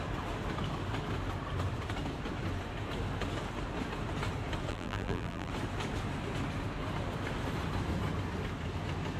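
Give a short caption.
Steady rumble and rail clatter of a miniature park train on its track, heard from on board the moving train.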